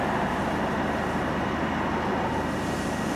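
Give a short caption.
Steady running noise of a car heard from inside the cabin: a constant low hum with hiss.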